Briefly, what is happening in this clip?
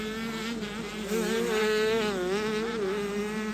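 Several 65cc two-stroke motocross bikes racing past, their engines revving up and dropping as the riders work the throttle and shift gears.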